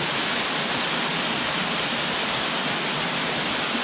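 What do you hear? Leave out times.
Minoo Falls, a waterfall of about 33 m, pouring into its plunge pool: a steady, unbroken rush of falling water.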